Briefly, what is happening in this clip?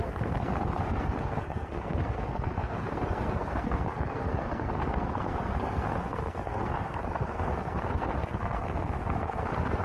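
Car driving along a paved road: a steady rush of wind and road noise.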